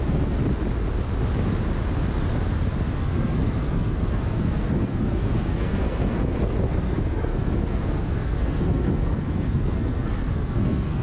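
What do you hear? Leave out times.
Strong wind buffeting the microphone at sea, a steady low rumble over the rush of choppy open-ocean waves.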